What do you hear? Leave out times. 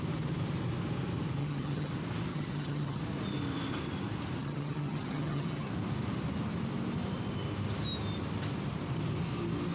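Slow city traffic heard from among motorcycles: a steady low rumble of small motorcycle engines and cars idling and creeping forward.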